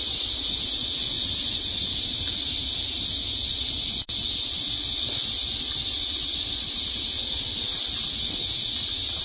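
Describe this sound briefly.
A steady, high-pitched hiss of a late-summer evening insect chorus runs without a break.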